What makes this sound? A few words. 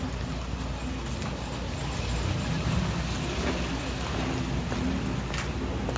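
car engine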